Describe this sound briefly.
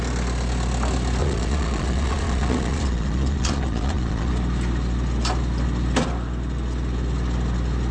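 Tractor-driven Mills wood chipper running, its steady engine hum under the grinding of a long sawmill slab being pulled in and chipped.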